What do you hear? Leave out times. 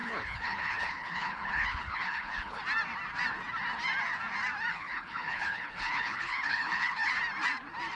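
A huge flock of snow geese calling all at once.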